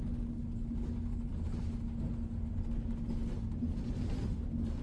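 Inside a moving bus: a steady low drone of engine and road noise, with a constant hum running through it.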